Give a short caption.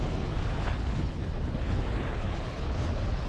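Steady wind rumble buffeting a GoPro HERO10's built-in microphone during a downhill ski run, with the steady hiss of skis sliding over snow.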